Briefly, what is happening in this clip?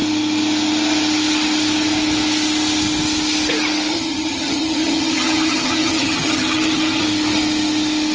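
Pressure washer running steadily under load, with a constant motor tone over the hiss of the spray.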